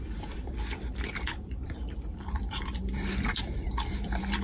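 A man chewing a mouthful of food, with irregular wet smacks and small mouth clicks. A faint steady hum comes in about halfway through.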